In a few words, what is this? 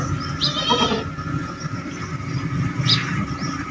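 goat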